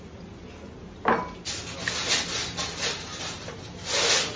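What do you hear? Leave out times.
Kitchen handling sounds.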